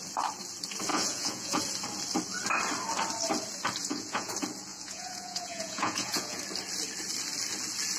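Scattered light knocks and clinks of a wooden spatula and utensils against a kadai as tomato pieces are added and stirred among shallots frying in oil. A faint sizzle grows louder near the end.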